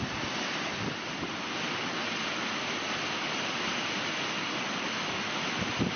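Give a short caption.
Steady rush of water from the Korbu waterfall, still falling beneath its shell of ice into the open pool below.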